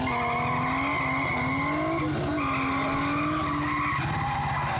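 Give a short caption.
A car's engine revving up and down as it is drifted through corners.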